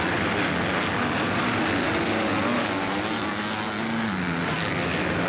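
Motocross bike engines revving hard on the track, the engine note rising and falling as the riders accelerate and shift. One note drops in pitch about four seconds in.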